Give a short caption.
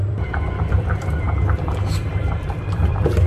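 A metal ladle stirring in a stainless steel pot of hot water and clinking against it.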